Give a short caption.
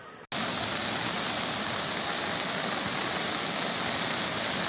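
Heavy rain and a fast torrent of muddy floodwater.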